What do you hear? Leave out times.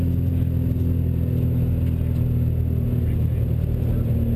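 Car engine heard from inside the cabin.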